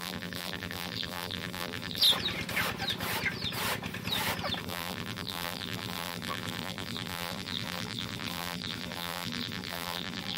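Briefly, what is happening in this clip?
Knife blade striking and shaving a thick green bamboo trunk in a steady run of sharp strokes.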